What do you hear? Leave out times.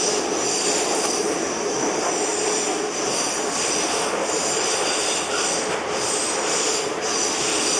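Em-501/Ema-502 metro train running through a tunnel, heard from inside the passenger car.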